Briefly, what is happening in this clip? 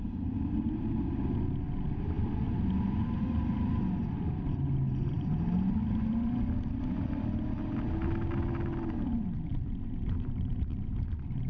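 Off-road truck engine under throttle while driving on sand dunes.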